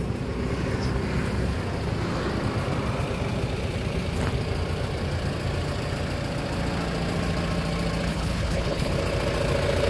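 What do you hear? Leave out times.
Mahindra Bolero Maxx pick-up's diesel engine idling steadily with the bonnet open.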